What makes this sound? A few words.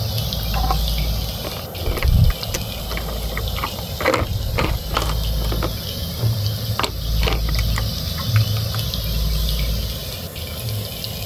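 toy stove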